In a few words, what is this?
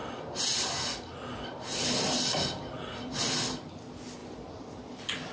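blowing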